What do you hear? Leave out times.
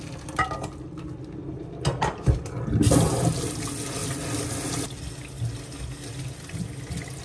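Kitchen pull-down spray faucet running into a stainless steel sink over boiled eggs being cooled and peeled. It comes in a couple of gushes.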